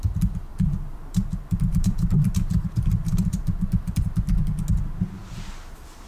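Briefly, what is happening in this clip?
Typing on a computer keyboard.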